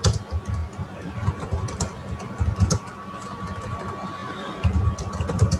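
Computer keyboard typing: faint, irregular keystrokes as a sentence is typed, with a faint steady tone underneath.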